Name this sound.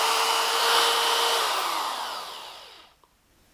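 electric drill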